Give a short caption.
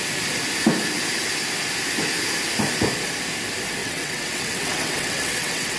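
Indian-built band sawmill running steadily as it saws through a padouk log, a continuous hiss with a high steady whine.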